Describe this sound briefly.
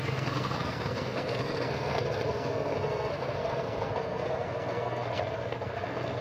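Small engine of a children's mini quad bike running.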